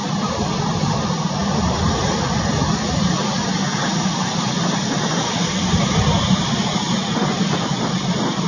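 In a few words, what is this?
boat engine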